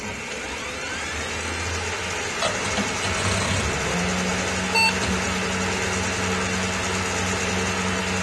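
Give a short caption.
Room tone: a low steady hum throughout.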